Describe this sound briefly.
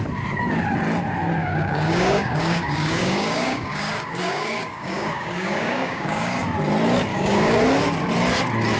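Drift cars, one an old Toyota Corolla, sliding through a corner: engines revving hard, the pitch climbing and dropping over and over as the throttle is worked, with tyres squealing and screeching throughout.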